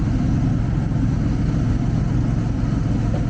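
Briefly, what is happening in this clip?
Engine running steadily at idle, with a few short, sharp taps or clicks of tools over it.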